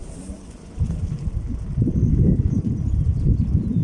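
Bicycle rolling over paving stones: a low, uneven rumble with rapid knocks and rattles, starting about a second in and louder from about two seconds.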